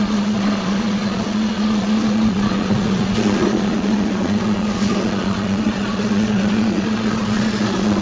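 Steady low electric hum of machinery in a workshop, with a few faint knocks.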